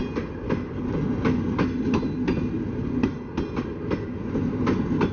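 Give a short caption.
CNR passenger coaches rolling past, their wheels clicking rapidly over the rail joints.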